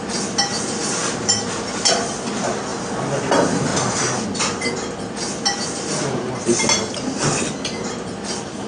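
Metal cutlery clinking and scraping against plates as several people eat pasta, in irregular short clinks throughout.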